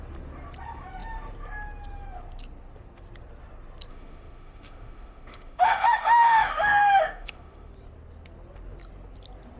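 A rooster crowing: one loud crow lasting about a second and a half, a little over five seconds in. A fainter call falling in pitch comes about a second in, with scattered small clicks.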